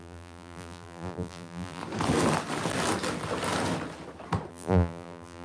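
Rustling handling noise of a phone being moved about close against clothing, followed by a few sharp knocks, the loudest about four and a half seconds in.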